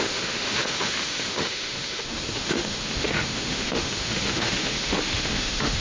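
Footsteps through dry grass and brush at a slow, even walking pace, with rustling as a heavy bag is dragged along over a steady outdoor hiss.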